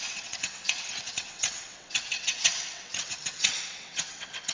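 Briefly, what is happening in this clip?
Military drummers playing drumsticks on wooden stool seats: fast, rattling rolls and crisp strokes.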